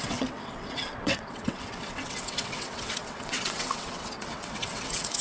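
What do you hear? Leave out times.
Scattered sharp clicks and knocks from an open wood cooking fire and its metal pots and kettle being handled.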